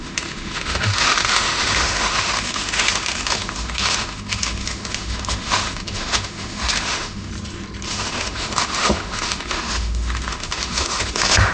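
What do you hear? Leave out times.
Chef's knife cutting fresh spinach leaves on a wooden cutting board: crisp crinkling and rustling of the leaves as they are gathered and sliced.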